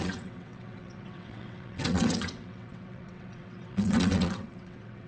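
Water from a kitchen faucet running into a 2-quart measuring pitcher to fill it, with three louder splashing surges about two seconds apart.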